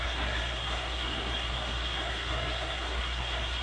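Steady faint hiss with a low electrical hum: the recording's background noise, with no distinct handling sounds.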